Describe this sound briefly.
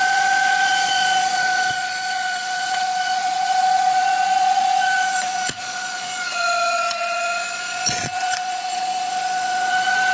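Table-mounted router running with a steady high whine while its bit cuts along a wooden board.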